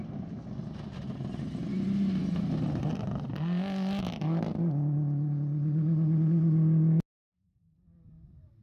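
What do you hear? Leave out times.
Rally car engines on a gravel stage.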